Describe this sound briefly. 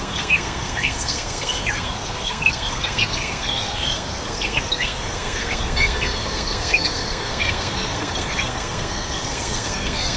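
Outdoor wetland ambience: small birds chirping with many short, sharp calls scattered throughout, over a steady high-pitched rapid trill like an insect's.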